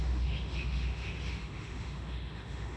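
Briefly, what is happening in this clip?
Small birds chirping and twittering again and again over a steady low outdoor rumble.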